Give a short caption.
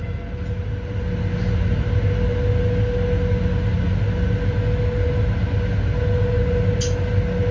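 Electric freight locomotive running slowly, heard from inside the cab: a steady low rumble with a constant hum, and scattered sharp clicks and knocks.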